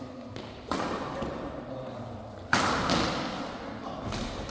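Badminton rackets striking the shuttlecock in a rally: a sharp hit about a second in and a louder one near three seconds in, each ringing on in the hall, with lighter hits after.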